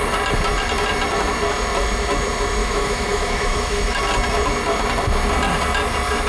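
Rotary floor buffer running with a 100-grit sanding screen, scuff-sanding a cured epoxy floor to knock down burrs before the top coat; a steady sound.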